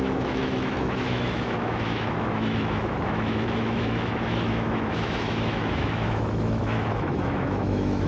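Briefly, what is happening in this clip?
2020 KTM 450 SX-F snowbike's single-cylinder four-stroke engine running steadily under way. Its pitch wavers slightly up and down, over a steady rushing hiss.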